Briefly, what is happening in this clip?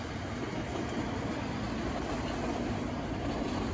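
Freight train cars rolling past on the rails, a steady rumble of wheels on track.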